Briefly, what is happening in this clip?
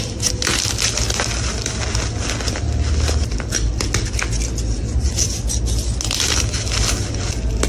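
Blocks of reformed gym chalk being crunched and broken apart by hand and crumbling into loose chalk powder.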